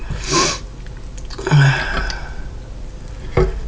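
Close-miked chewing of soft macaroni and cheese, with a sniff about half a second in and a longer breathy mouth noise around two seconds in. A single sharp click near the end.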